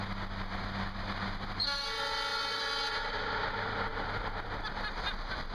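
Two horns of a Nathan triple-tone train horn mounted on a car, sounding together as a chord in one blast of about a second and a half starting about two seconds in, ringing on and dying away in the tunnel's echo. The car's engine and road noise drone underneath.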